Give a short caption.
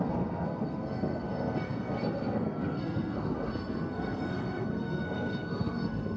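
AV-8B Harrier II jump jet's Pegasus turbofan running as the jet taxis, a loud steady rushing roar.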